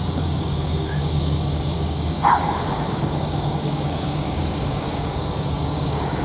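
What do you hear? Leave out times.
Miniature schnauzer barking.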